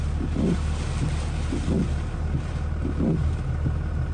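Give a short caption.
Inside a vehicle in heavy rain: rain hissing on the windshield and body over a steady low engine and road hum.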